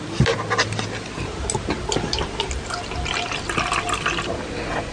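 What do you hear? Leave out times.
Handling sounds of a plastic aroma oil diffuser and its box on a hard tabletop.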